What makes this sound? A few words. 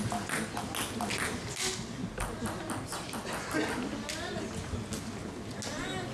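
table tennis ball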